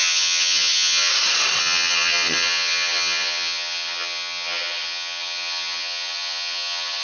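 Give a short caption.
Narrow-gauge steam locomotive NM25, an ex-Commonwealth Railways NM class engine built in 1925, hissing steam from its open cylinder drain cocks while shunting.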